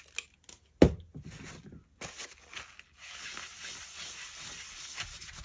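A yellow plastic lid used as a paint palette being cleaned by hand: a few light clicks and one sharp knock about half a second in, then steady rubbing as a cloth wipes the lid.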